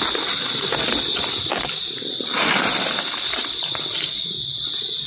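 A steady, high-pitched buzz from forest insects, with scattered crackles and one sharp snap just under one and a half seconds in.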